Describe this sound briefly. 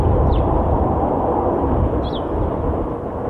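Wind rumbling on the microphone.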